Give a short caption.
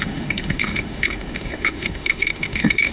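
Scuba regulator heard underwater.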